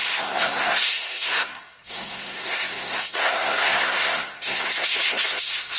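Compressed-air blow gun blowing around the engine's timing-belt end, a loud steady hiss in long blasts. The blasts cut off abruptly for a moment about one and a half seconds in and twice more near the end.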